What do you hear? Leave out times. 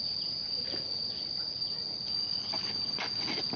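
Cicadas droning steadily in two high, unbroken tones.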